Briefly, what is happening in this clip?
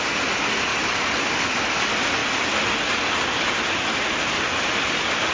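Heavy rain falling in a steady downpour, hissing evenly on leaves and surfaces.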